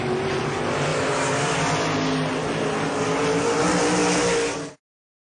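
Two winged sprint cars' V8 engines racing past, loud, with the pitch climbing slightly; the sound cuts off abruptly about four and a half seconds in.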